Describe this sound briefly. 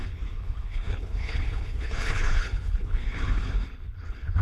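Snowboard sliding and carving on snow, the edge scrape swelling and fading with each turn, under constant wind buffeting on the camera microphone.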